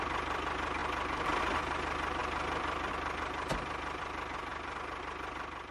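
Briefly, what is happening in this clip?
A tractor engine running steadily, with a few sharp clicks.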